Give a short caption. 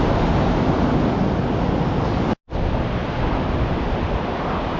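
Shallow ocean surf washing and foaming up the beach, with wind rumbling on the microphone.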